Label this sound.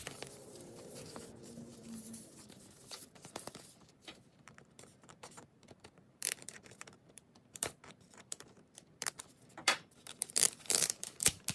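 plastic wrapper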